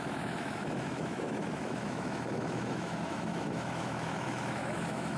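Trakstar 550 tractor's diesel engine running steadily while it powers and tows a round baler through straw, with the baler's machinery mixed in.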